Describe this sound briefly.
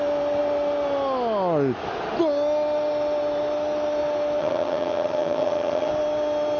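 Argentine football commentator's long, drawn-out goal cry, "¡Gooool!", held as three long unbroken notes. Each note ends in a falling pitch as his breath runs out, and he takes it up again at once.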